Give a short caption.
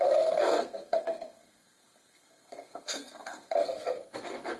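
A Brittany spaniel puppy scrabbling and scraping across a bare plywood floor as it plays and runs.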